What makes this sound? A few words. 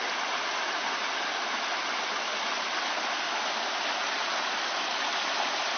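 running water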